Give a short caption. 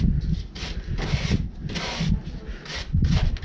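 Hand tool scraping and picking grit out of a seam in the steel trommel drum, in short, irregular strokes.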